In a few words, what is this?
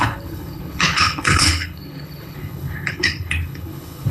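pressure cooker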